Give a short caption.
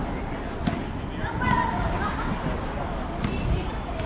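Background chatter of passers-by, children's voices among them, over a steady low rumble.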